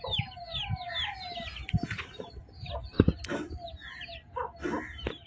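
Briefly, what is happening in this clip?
Baby chicks peeping constantly.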